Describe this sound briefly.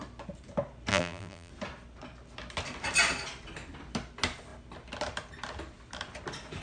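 A fork beating egg in a ceramic bowl.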